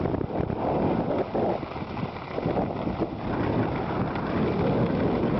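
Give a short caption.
Wind buffeting the camera microphone as a skier moves down a slope: a loud, steady rushing noise with small dips.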